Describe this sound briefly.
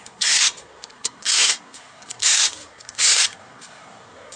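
Impact drill on its lowest setting.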